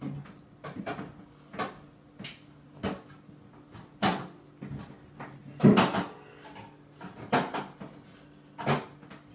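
Short, irregular knocks and clicks, one every half second to a second, the loudest about six seconds in, as a toddler's hands handle a stainless steel bowl on a high chair tray while she eats. A faint steady hum runs underneath.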